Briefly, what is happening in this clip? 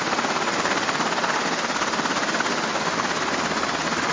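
Navy MH-60 Seahawk helicopter running with its rotors turning, a steady rotor and turbine noise.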